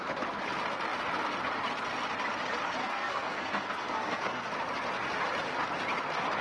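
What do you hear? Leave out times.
Miniature ride-on railway train running along its narrow track, heard from a passenger car: a steady rattle and rumble of the wheels on the rails.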